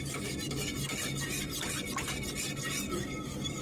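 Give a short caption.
Lye solution poured from a plastic pitcher into a pot of melted soapmaking oils: a steady rush of liquid with many light clinks, as the lye is added to the oils.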